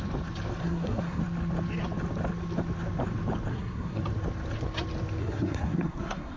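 Wind buffeting the microphone on a small boat, over a steady low hum. Near the end, a series of sharp knocks and clatters as gear is handled at an open deck hatch on the fiberglass boat.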